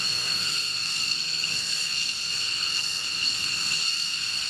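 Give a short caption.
F-15C Eagle's twin Pratt & Whitney F100 turbofans at taxi power: a steady, high-pitched jet whine over a rushing hiss.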